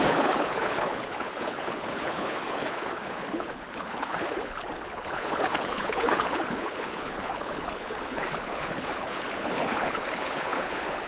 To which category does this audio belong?
Soundscapes > Nature